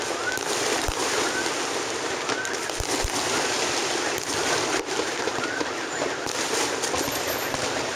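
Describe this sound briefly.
Fireworks and firecrackers going off across a city: a dense, continuous crackle of many small bangs.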